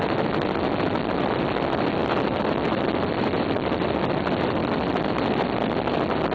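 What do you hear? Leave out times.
Helicopter in flight heard from inside the cabin: a loud, steady, unchanging drone of engine and rotor noise.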